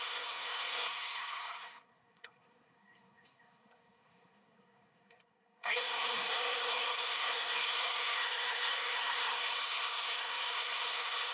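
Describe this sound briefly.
Metal lathe running as it turns a 6061 aluminum bar, a steady motor-and-gear hum with a high whine.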